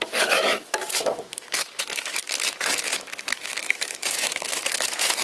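Aluminium foil crinkling in a run of short crackles, with a knife scraping diced onion off a plastic cutting board into the foil pouch.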